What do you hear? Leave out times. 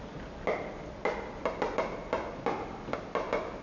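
Chalk writing on a chalkboard.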